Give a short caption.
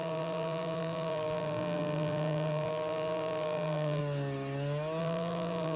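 Husqvarna 395XP two-stroke chainsaw on a Granberg Alaskan mill, running at high revs while ripping lengthwise through a fir log.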